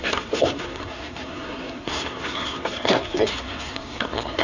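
Sheet of embossed-dot cardstock being handled and tilted: a few faint rubs and soft scrapes of paper against hands and table.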